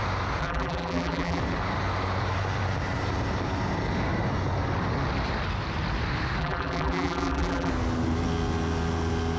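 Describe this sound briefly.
Kawasaki Ninja 300's parallel-twin engine running hard on track.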